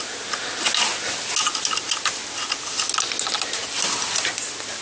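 Light metallic clicks and taps of the old contact-breaker points and condenser being lifted out of an MGC's distributor, scattered irregularly over a few seconds.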